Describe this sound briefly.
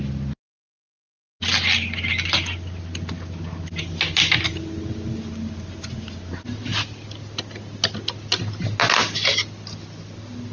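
Scattered clicks, taps and scrapes of jig parts and a router being handled and adjusted on a workbench, some sharper knocks among them, over a steady low hum.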